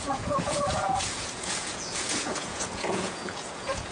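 Chickens clucking in a quick run of short notes over the first second or so, with crackling and rustling of leafy branches as a goat tears and chews at them. A sharper crunch comes about three seconds in.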